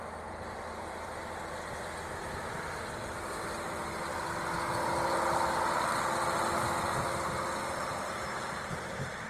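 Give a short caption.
JR Hokkaido KiHa 40 diesel railcar pulling away from the station, its diesel engine working as it accelerates.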